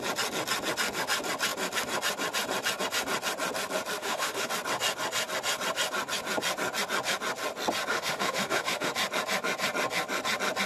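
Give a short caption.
Hand saw cutting through bamboo in quick, even back-and-forth strokes, with two brief pauses.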